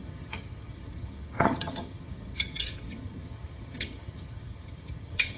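Scattered metallic clicks and clinks of a refrigeration flaring tool, its flaring bar and yoke, being handled and fitted together on 1/8-inch copper capillary tubing. There is a duller knock about one and a half seconds in and the sharpest click near the end.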